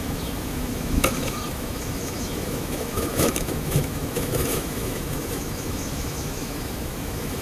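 Steady hiss from a nest-box webcam microphone, with a few scratchy clicks and rustles of a wren moving against the nest and wooden box about a second in and again around two and a half to four and a half seconds in. Faint high chirping sounds behind the hiss.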